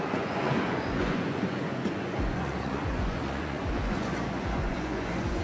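Steady rolling rumble of an airport moving walkway, with low thumps from about two seconds in.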